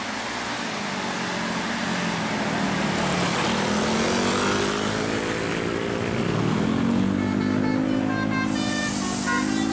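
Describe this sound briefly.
Tour bus engine pulling up a steep bend and coming closer, its note falling and rising several times as it changes gear under load, over traffic noise.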